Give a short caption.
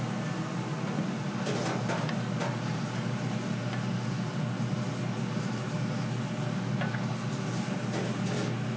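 Cooking sounds: a steady low fan-like hum under a hiss of sizzling, with a few short clinks of utensils now and then.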